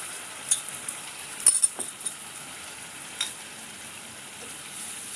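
Chicken in spiced masala sizzling steadily in a pot on a gas stove as milk goes in. A few sharp clinks of a utensil or bowl against the pot, the loudest about one and a half seconds in.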